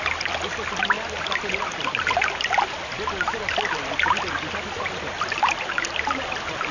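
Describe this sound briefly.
Running water trickling and babbling steadily, a dense patter of small splashes with no break.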